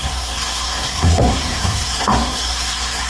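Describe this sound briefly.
Boiled chicken pieces and their fat sizzling in a pan on a gas burner, a steady hiss as frying gets under way.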